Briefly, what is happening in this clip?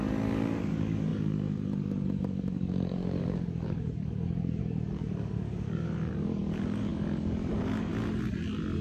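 Yamaha YFZ450R quad's 450 cc single-cylinder four-stroke engine running hard, its pitch rising and falling again and again as the throttle is worked to hold a long wheelie.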